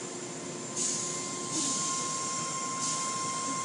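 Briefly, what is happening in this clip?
Automatic car-wash tunnel machinery running.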